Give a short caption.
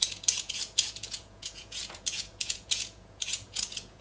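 A handheld vegetable peeler scraping the skin off a raw potato in rapid, repeated strokes.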